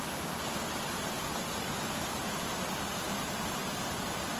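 Small waterfall splashing into a rocky pool: a steady, even rush of falling water.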